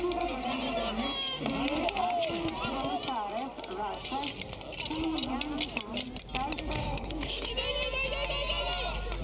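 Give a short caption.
People's voices talking throughout.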